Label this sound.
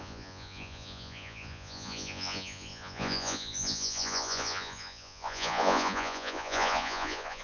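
water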